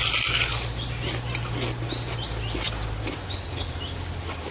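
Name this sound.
plant stem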